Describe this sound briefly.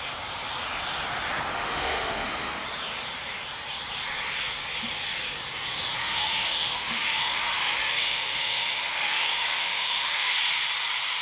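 Twin Eurojet EJ200 turbofans of a two-seat Eurofighter Typhoon running at low taxiing power: a steady, high-pitched jet whine over a rushing hiss, swelling a little now and then.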